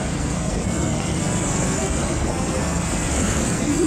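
Waterfront ambience: steady wind on the microphone over a wash of water, with a low hum beneath.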